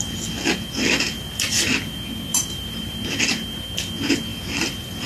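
Crunchy, marshmallow-studded fruity rice cereal being chewed in milk. Faint irregular crunches come every half second or so.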